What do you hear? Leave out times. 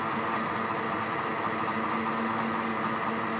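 Electric blender motor running at a steady pitch and level, puréeing pineapple pieces with pineapple juice.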